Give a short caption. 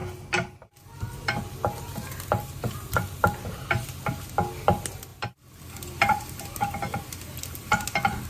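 A wooden spoon stirring in a frying pan of hot oil, giving a run of light clicks and taps.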